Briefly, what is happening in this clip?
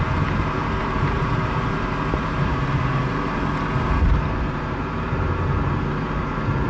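Milling machine motor running steadily, with a slow low pulsing and a few light clicks.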